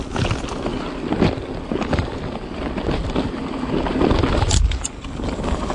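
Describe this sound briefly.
Mountain bike riding a forest singletrack: knobby tyres rolling over dry leaves and dirt, with a steady clatter of small knocks and rattles from the bike and wind on the microphone.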